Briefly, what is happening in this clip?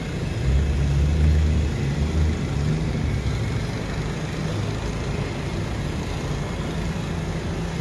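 Road traffic.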